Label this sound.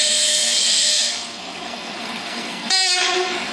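diesel locomotive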